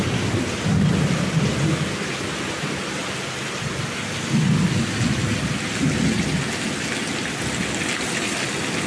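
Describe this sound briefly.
Steady rain with rolls of thunder.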